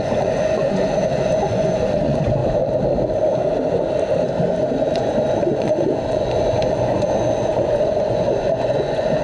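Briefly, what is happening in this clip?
Underwater sound picked up through a dive camera's waterproof housing: a steady muffled wash with a constant hum.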